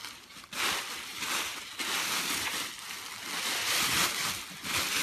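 Large bubble wrap crinkling and rustling as it is pulled off a framed painting, starting about half a second in and going on in uneven waves.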